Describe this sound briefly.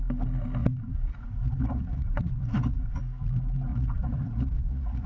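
Motorboat engine running at a steady low idle, a constant low hum, with scattered clicks and knocks over it.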